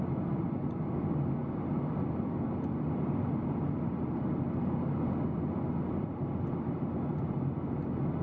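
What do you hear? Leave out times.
Steady cabin noise of a Boeing 737-800 in cruise flight, heard from a window seat over the wing: an even rumble of airflow and the hum of its CFM56-7B turbofan engines.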